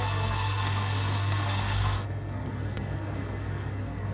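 Milk poured from a jug over ice in a plastic cup, the pour ending about two seconds in, over a steady low machine hum.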